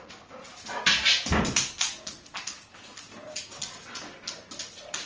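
A pet dog gives a short whimper about a second in, followed by a dull thump and a scatter of light clicks and knocks.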